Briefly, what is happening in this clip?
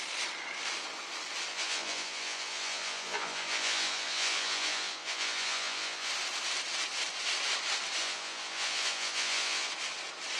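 Heavy storm rain pelting the windshield and roof, heard from inside a moving car, a steady dense hiss that swells and eases.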